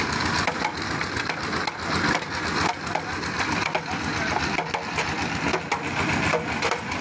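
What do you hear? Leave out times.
Engine-driven winch at a well being dug, running steadily while it hoists a load on its cable.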